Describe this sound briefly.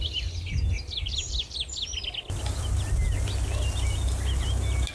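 Small songbirds chirping and singing: many quick high chirps, busiest in the first two-thirds and sparser after, over a steady low rumble.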